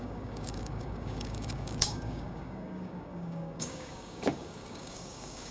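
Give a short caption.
City bus interior running: low engine rumble and road noise.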